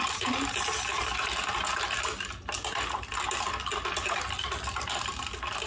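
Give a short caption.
A spoon stirring iced coffee with ice cubes in a glass mug, clinking fast and steadily against the glass and the ice.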